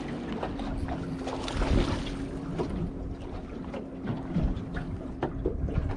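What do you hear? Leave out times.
Wind buffeting the microphone on a small boat at sea, with water slapping the hull, scattered light knocks and a steady low hum underneath.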